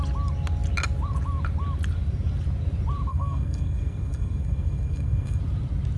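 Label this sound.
bird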